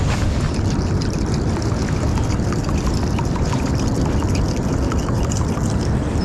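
Steady low rumble of wind on a chest-mounted camera's microphone, over faint water sounds and scattered light clicks from a baitcasting reel being worked during a retrieve.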